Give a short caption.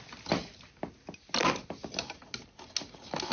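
Hard plastic action-figure weapons being handled: a few separate clicks and knocks.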